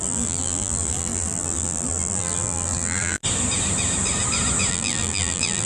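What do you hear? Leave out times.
Birds calling.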